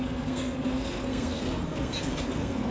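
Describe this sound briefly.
Steady low hum of a ship's machinery under a rush of wind noise, with scattered clicks and rattles.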